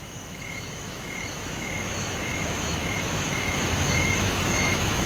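Crickets chirping faintly and evenly, about twice a second, over a steady high insect hum, with a low rumble growing gradually louder.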